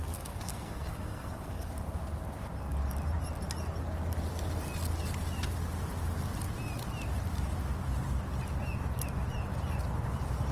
Limerick City, Co. Limerick, Ireland - by the wetlands observation platform
birds, dogs, people, some traffic noise in the background. Aircraft passing.